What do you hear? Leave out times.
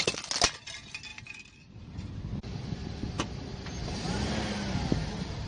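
A car tyre crushing a row of crunchy pink drinking glasses.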